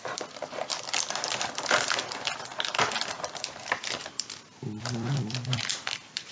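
Crinkling and crackling of plastic and foil Pokémon card packaging being handled, with a short low hum about four and a half seconds in.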